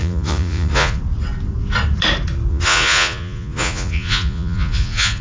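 Hammer blows knocking bolts out of a motorcycle frame to free it from the engine: a dozen or so irregular metallic knocks, the loudest pair about two and a half seconds in.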